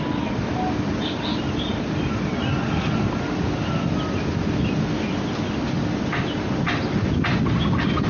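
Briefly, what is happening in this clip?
Riverside ambience: scattered short bird chirps over a low background hum.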